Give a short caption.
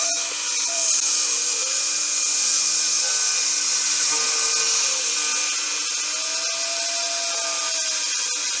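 Homemade CNC milling machine cutting a small wheel-rim part with a 4 mm end mill: a steady high cutting hiss and spindle whine.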